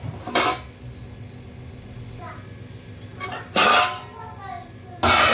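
A steel plate lid clinking against an aluminium cooking pot as it is lifted off, with short loud bursts of a person's voice in between.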